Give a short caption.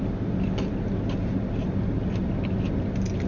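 A person chewing and biting food with the mouth close to the microphone: small irregular clicks and crunches over a steady low hum.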